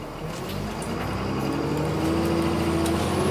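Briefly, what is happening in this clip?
Diesel engine of an Alexander Dennis Enviro400 double-decker bus, heard from inside the passenger saloon as the bus pulls away.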